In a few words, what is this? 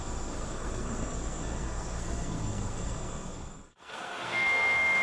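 ambience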